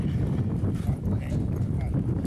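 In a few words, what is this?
horse hooves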